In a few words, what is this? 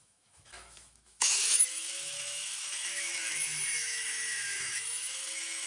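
angle grinder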